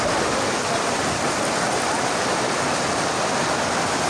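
Steady rush of muddy floodwater from a huayco (mudflow) pouring across a street and slope.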